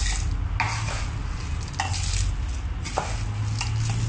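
White plastic spoon scooping roasted whole spices (dried red chillies and seeds) off a tray and tipping them into a clear plastic chopper jar: dry rattling and rustling of the spices, with about four sharp clicks of the spoon against the jar and tray.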